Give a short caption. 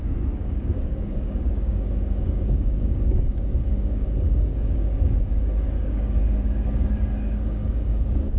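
Steady road and engine noise of a moving car, heard from inside the cabin: a continuous low rumble with no sudden events.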